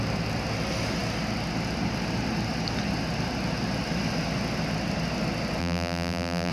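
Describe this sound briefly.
Steady, even hum and hiss of background noise, unchanging throughout.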